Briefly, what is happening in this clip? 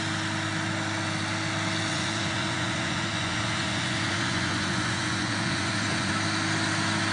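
Steady hum of a vehicle engine running at an even speed.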